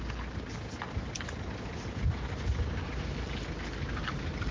Sound effects > Vehicles
car idle
Car equipped with studded tyres moving at idle speed on a paved parking lot. Recorded in an urban setting in a near-zero temperature, using the default device microphone of a Samsung Galaxy S20+.